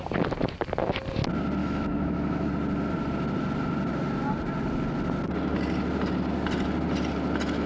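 Steady mechanical hum with several held tones, starting about a second in after a short stretch of choppy sound.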